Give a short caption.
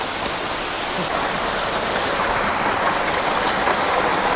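Small forest stream cascading over boulders into a pool.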